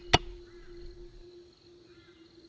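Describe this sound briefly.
Chopping.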